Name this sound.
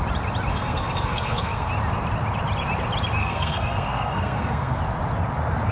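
animal call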